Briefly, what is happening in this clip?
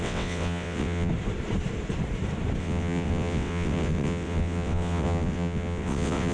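A passenger train running at speed, heard from the coach's open doorway.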